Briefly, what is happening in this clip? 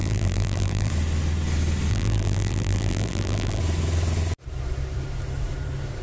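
Auto-rickshaw engine running steadily, heard from inside the cabin while it drives.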